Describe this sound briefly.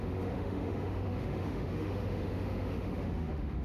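Steady low rumble of engine and road noise inside a vehicle while driving along a road.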